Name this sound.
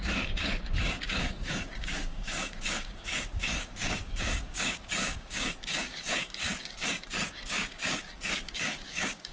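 spray can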